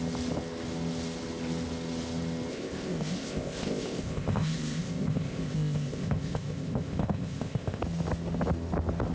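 A small motorboat's engine running steadily while the boat is underway. From about three and a half seconds in, the hull knocks and slaps irregularly against small waves, and there is some wind noise on the microphone.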